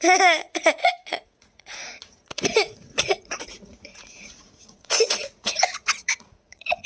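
A young child's excited shrieks and laughs in many short bursts, some of the cries high and wavering, with a few knocks of play.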